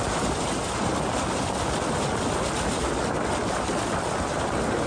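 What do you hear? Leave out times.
Steady rush of wind buffeting the microphone, with water rushing along the hull of a narrow wooden river boat under way.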